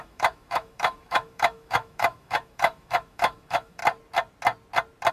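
Rapid, even ticking, about three ticks a second.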